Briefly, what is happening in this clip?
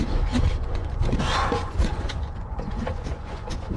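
Knocks and scrapes of boots, hands and gear against limestone rock while squeezing through a narrow cave passage.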